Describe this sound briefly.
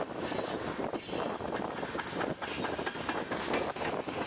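Freight train of covered hopper cars rolling past close by: steady, loud rumble and rattle of steel wheels on the rails, with frequent clanks and knocks from the cars.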